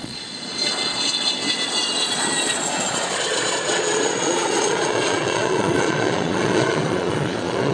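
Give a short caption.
Twin Pratt & Whitney PW530A turbofans of a Cessna Citation Bravo business jet at takeoff power.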